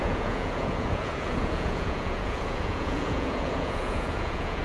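Steady low rumble of diesel bus engines running, with no distinct starts, stops or knocks.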